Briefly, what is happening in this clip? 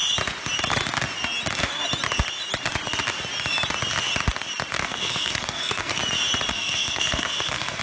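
Fireworks and firecrackers crackling and popping in a dense, rapid, continuous string. A high chirping repeats steadily through it.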